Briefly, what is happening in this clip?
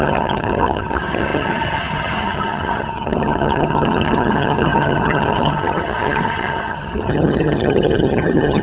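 Scuba diver's regulator breathing underwater.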